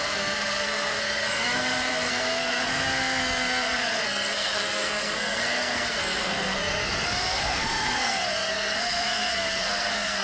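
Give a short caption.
Electric motors and propellers of an FPV aircraft, heard through its onboard camera.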